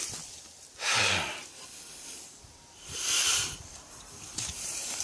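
Footsteps and rustling through tall dry grass and brush, with a loud swish about a second in and a softer one around three seconds.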